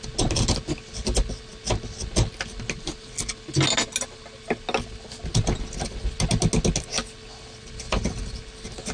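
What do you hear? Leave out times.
Steel chisel paring thin shavings from the inside of a wooden plane body, in a series of short, irregular scraping strokes and clicks, over a faint steady hum.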